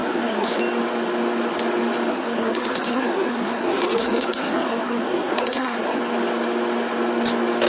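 Metal spoon clinking and scraping against a stainless steel bowl and a small ceramic dish as cooked chirimen sansho is scooped and plated: scattered sharp clicks, a quick cluster about halfway through. A steady hum runs underneath.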